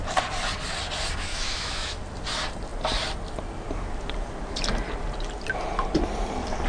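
Wet natural sponge wiping and squishing over soaked cotton watercolor paper, saturating the sheet before it is stretched, with water dripping and a splash as the sponge goes back into the water bucket near the end.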